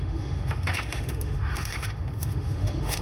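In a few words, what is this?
sticker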